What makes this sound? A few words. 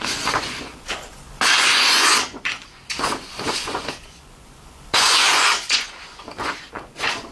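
knife cutting paper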